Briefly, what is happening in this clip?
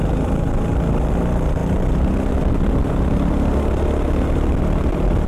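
Honda 390 cc four-stroke single-cylinder kart engine at racing speed, heard close up from the driver's helmet, its pitch rising and falling with the throttle.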